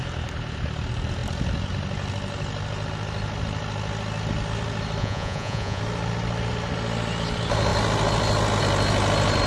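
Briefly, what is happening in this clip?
Mahindra 595 DI Turbo tractor's turbocharged diesel engine running steadily as the tractor works through mud, growing louder as it comes closer.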